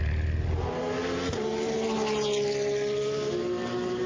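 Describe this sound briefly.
An engine running steadily.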